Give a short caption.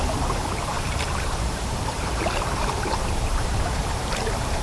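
The River Wharfe in flood, running high and flowing steadily over submerged bankside grass: an even, low rush of water.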